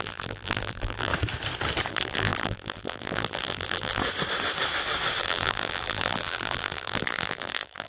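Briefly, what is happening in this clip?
Paper bag of cat litter crinkling and rustling as it is opened and handled.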